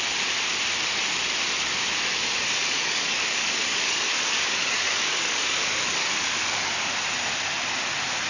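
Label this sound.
fountain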